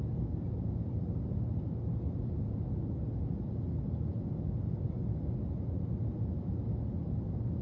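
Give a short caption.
Steady jet-airliner cabin noise heard from a passenger seat: a constant deep rumble of the engines and air rushing past the fuselage.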